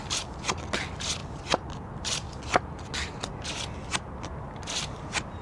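Playing cards being dealt from a card shoe and turned face up onto a wooden tabletop: a string of short, soft snaps and brief slides, about a dozen in all.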